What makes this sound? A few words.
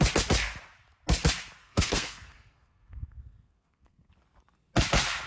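suppressed rifle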